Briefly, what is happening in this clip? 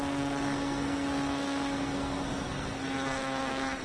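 Electric motor and propeller of a ParkZone Stinson Reliant RC plane in flight, heard from a camera mounted on the plane: a steady whine.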